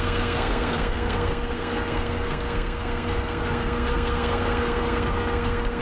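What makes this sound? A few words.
steam locomotive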